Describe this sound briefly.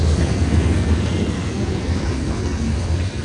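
Freight train cars rolling past: a steady low rumble with the faint clicking of wheels over the rails.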